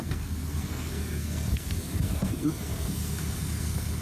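Low steady rumble of a vehicle engine idling, with a few knocks and clunks as someone climbs out of the car, about a fifth of a second in and again around two seconds in.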